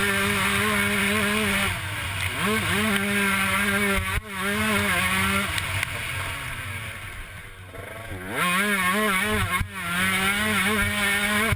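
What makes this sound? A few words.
dirt bike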